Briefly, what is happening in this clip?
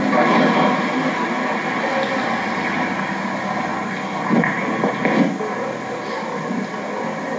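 Steady rushing background noise.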